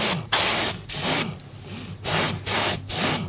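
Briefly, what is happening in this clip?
Gravity-feed airbrush spraying paint in about a dozen short hisses of differing length, the quick trigger pulls of a light coat. A steady low hum runs underneath.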